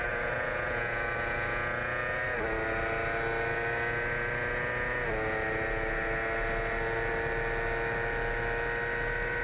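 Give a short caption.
2008 Yamaha R6's inline-four engine running hard at race pace, its pitch climbing slowly and steadily, with a few quick steps in pitch along the way.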